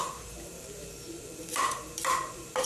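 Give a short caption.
A heavy cleaver chops tomatoes and onions on a thick wooden chopping board: runs of sharp knocks with short pauses between them.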